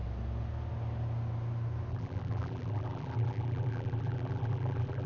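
Boat engine running steadily under way with a constant low drone, over the rush of the wake churning behind the hull.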